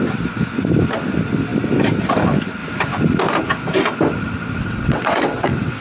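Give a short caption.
A battery being worked loose and lifted out of a buggy's engine bay: scraping and rustling against its holder.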